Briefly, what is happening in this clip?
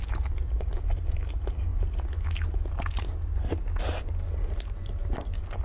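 Close-miked mouth sounds of a person biting and chewing a soft pastry: repeated wet smacks and small crunches, over a low steady hum.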